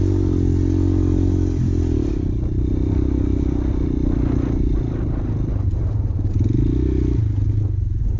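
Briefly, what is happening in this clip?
Motorcycle engine running steadily while riding a rough off-road mountain trail. Its pitch shifts a few times with throttle and gear changes, and there are scattered knocks and rattles over the top.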